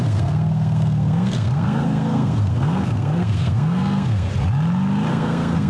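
Big-block V8 engine of a custom S-10 cab truck on Rockwell axles revving hard under load on a steep dirt climb, its pitch surging up and falling back over and over, about six times.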